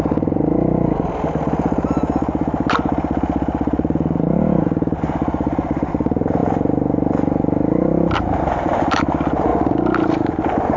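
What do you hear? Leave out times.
Enduro motorcycle engine running at low trail speed, heard from on board, its pitch rising and falling a little with the throttle.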